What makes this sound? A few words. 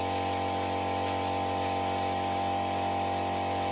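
spray gun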